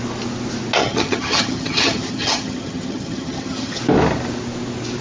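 Light clicks and taps of kitchen items being handled on a granite countertop, then one heavier knock about four seconds in, over a faint steady hum.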